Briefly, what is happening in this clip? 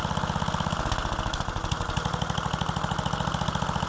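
A 9HP Briggs and Stratton single-cylinder stationary engine running steadily, just started, untuned and without its air cleaner.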